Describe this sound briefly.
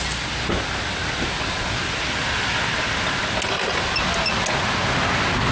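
A truck's door and ignition being worked by hand.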